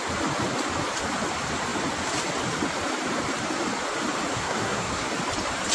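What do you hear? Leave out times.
Shallow rocky stream rushing over stones, a steady, even rush of water.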